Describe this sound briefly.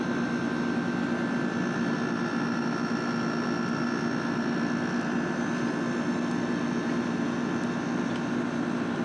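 A steady mechanical hum that holds one low pitch with fainter higher tones above it, unchanging throughout.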